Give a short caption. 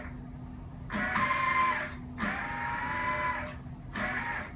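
A 1/14 metal RC hydraulic excavator's pump and valves run as the boom, arm and bucket move.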